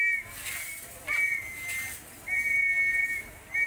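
A whistle blown in four blasts, one short and then three longer ones, each sounding two close notes at once, setting the beat for an Akamba traditional dance.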